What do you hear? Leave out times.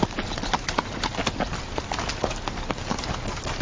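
Horse hooves beating quickly, a dense clatter of hoofbeats.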